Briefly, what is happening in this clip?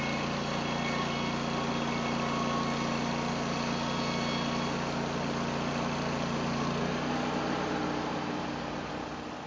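Norwood LumberPro HD36 portable band sawmill running: a steady engine and band-saw hum.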